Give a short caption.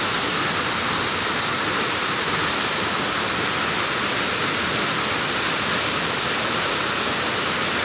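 Waterfall pouring into a rocky pool: a steady, even rush of falling water.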